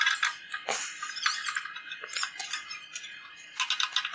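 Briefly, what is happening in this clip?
Side panel of a ReadyNAS NAS case being worked off by hand: irregular clicks, taps and short scrapes.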